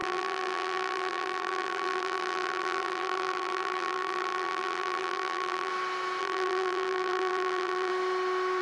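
Wood router's motor running steadily at speed: a constant high whine made of a few steady pitches over a hiss, with no change in level.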